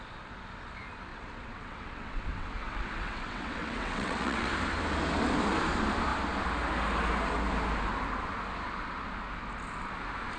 South-Link Highway, Taiwan - Traffic Sound
Traffic Sound, In front of the convenience store, Binaural recordings, Zoom H4n+ Soundman OKM II ( SoundMap20140117- 2)